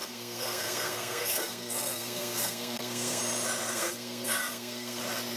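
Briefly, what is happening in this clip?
Bandsaw running with a steady motor hum, its blade cutting curves through a small block of wood.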